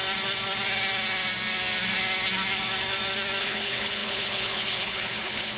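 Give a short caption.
Air die grinder spinning an abrasive cartridge roll inside the aluminium exhaust port of an LS cylinder head, polishing the port smooth. It runs without a break as a steady high whine, its lower tones sagging and rising slightly as the roll bears on the metal.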